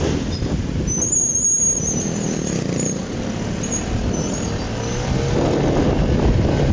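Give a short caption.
Steady wind and road noise with engine rumble from a moving motorcycle ride, buffeting the microphone.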